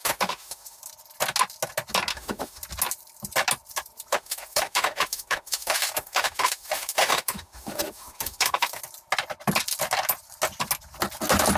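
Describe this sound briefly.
Old plaster and wooden lath being pulled and broken apart by hand: a dense, continuous run of crackling, clicking and clattering of plaster bits and lath.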